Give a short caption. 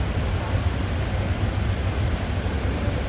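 Indoor badminton hall: a steady low rumble with faint crowd chatter.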